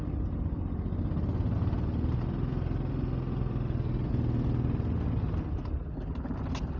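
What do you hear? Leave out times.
Suzuki Mehran's small three-cylinder petrol engine running steadily at low revs as the car reverses, heard from inside the cabin.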